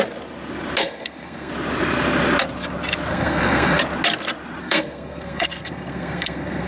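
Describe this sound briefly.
Tractor engine running steadily under load while pulling a mounted plough through a meadow.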